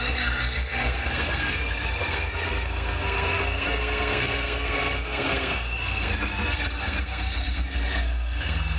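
Dune buggy engine running under way across sand, with heavy wind rumble on the microphone; the engine note shifts about five and a half seconds in.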